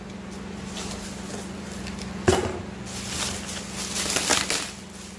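Crinkling and rustling of the plastic wrapping around a new clutch disc as it is pulled open in its box, with a single knock about halfway through. A steady low hum runs underneath.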